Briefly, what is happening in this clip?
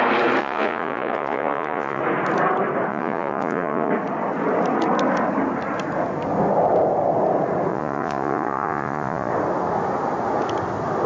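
Loud jet noise from an F-16 Fighting Falcon flying past low overhead.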